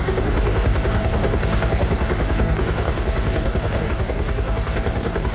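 Helicopter heard from inside the cabin at the open side door: a rapid, even beat of the rotor blades over a steady turbine whine.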